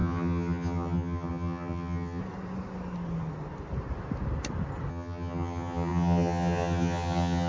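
Road traffic passing close by: a steady low rumble with the hum of a vehicle engine, swelling louder over the last couple of seconds. Two light clicks, about a second in and near the middle.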